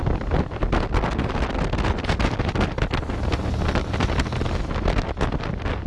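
Heavy wind buffeting on a handlebar-mounted action camera's microphone while riding a Honda X-ADV scooter at road speed, with its engine running underneath. The sound cuts off abruptly near the end.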